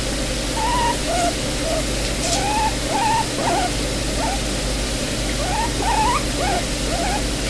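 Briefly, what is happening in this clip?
Guinea pig sow squeaking softly while being rubbed.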